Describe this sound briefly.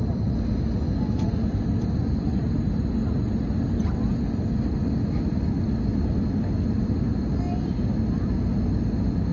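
Steady low roar of cabin noise inside an Airbus A320neo on its approach, from the Pratt & Whitney geared turbofan engines and the air rushing past the fuselage.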